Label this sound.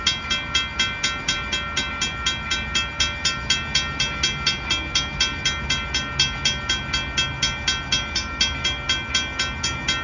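crossing bell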